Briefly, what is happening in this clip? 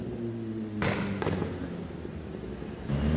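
BMW S1000RR superbike inline-four engines accelerating hard through the gears, the note climbing and dropping back at each upshift.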